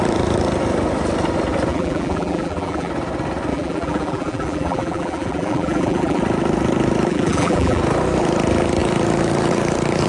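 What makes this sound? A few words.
mini bike engine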